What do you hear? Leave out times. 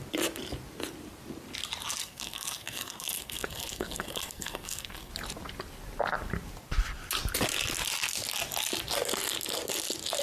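Clear plastic wrapper of a crouton packet being torn open and handled, crinkling and crackling in three long stretches.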